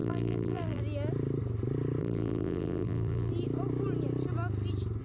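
Dirt bike engine running under way, its pitch stepping up and down every second or so as the throttle opens and closes, with a voice heard over it.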